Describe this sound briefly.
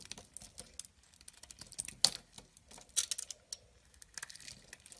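Craft knife carving a bar of soap: quick, irregular crisp crackling and scraping cuts as flakes and curls come off.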